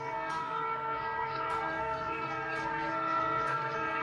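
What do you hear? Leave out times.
WDP4 diesel locomotive's multi-tone air horn sounding one long continuous blast as the train approaches.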